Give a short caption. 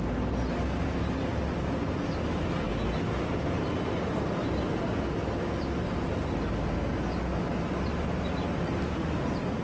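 Vehicle engines running steadily as a Grumman Olson step van rolls slowly away.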